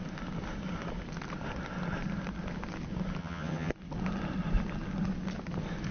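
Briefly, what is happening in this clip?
Footsteps on pavement over a steady low hum of street traffic.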